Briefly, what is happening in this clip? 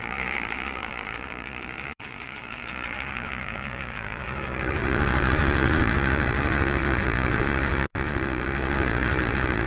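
Ford 7.3 L IDI turbo-diesel V8 idling with a rapid, steady tick-knock that the owner suspects may be a lifter in the worn engine.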